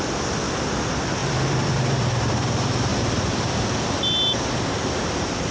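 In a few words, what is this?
canal water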